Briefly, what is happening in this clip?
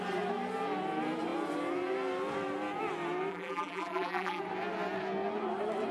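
Several carcross buggies racing on a dirt track. Their high-revving motorcycle engines climb and fall in pitch over and over as the drivers shift and slide through the corners.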